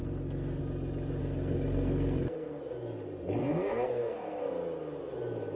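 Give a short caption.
Porsche Macan GTS twin-turbo V6 idling steadily, heard close at the quad tailpipes.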